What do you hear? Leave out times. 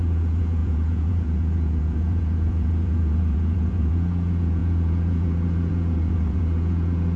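Komatsu crawler bulldozer's diesel engine running under load as the blade pushes soil and rock, a steady low drone.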